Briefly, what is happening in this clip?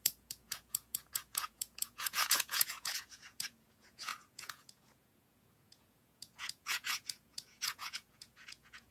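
Green hard-plastic diamond-painting trays handled by fingers.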